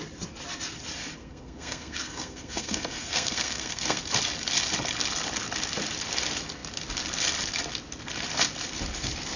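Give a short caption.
A cardboard shipping box being opened by hand and a backpack in a clear plastic bag pulled out of it, the plastic wrapping crinkling continuously against the cardboard, with small knocks of the box flaps.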